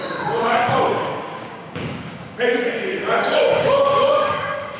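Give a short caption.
Youth basketball game in a gym: the ball bouncing on the hardwood court, sneakers squeaking a few times, and players and spectators shouting, all echoing in the large hall.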